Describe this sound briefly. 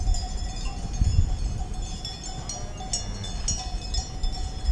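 Cowbells on grazing cows, clanking and ringing continuously.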